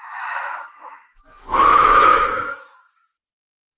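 A person breathing in audibly, then a louder, longer sigh about two seconds in.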